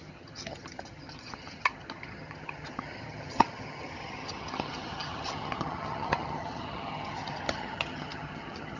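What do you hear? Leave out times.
Tennis balls being hit by rackets and bouncing on a hard court: a few sharp, isolated pops.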